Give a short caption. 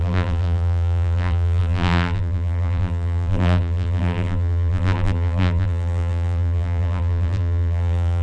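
Hitachi EX75UR excavator's diesel engine running steadily as the bucket digs into soil and tree roots.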